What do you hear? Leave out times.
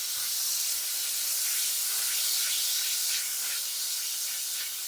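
Butter sizzling as it melts in a hot stainless steel pot, a steady hiss.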